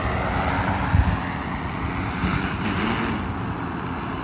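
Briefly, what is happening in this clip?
DJI Matrice 300 quadcopter's rotors humming in flight, their pitch rising and falling as it manoeuvres, with wind buffeting the microphone in gusts.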